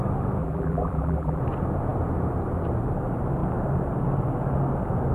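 Steady low rumble of motor vehicles running, with no distinct events standing out.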